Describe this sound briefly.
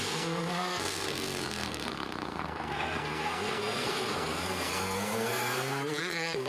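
Renault Clio rally car's engine revving hard through a sequence of bends.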